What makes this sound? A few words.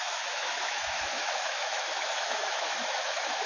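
stream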